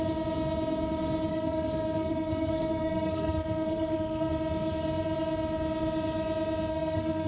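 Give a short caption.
Diesel locomotive horn held in one long unbroken blast, a steady unwavering chord, over the low rumble of the engine and wheels on the track. It is sounded to warn people and vendors off the rails as the train runs through a market built on the line.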